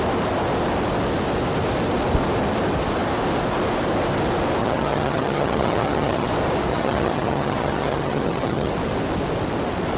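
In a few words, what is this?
wind noise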